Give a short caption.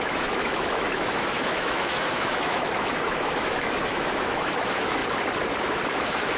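Steady rushing noise like fast-flowing water, even and without pitch throughout.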